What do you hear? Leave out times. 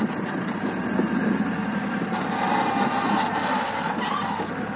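Compact wheel loader's diesel engine working under load as the loader lowers its bucket and drives it into a pile of soil.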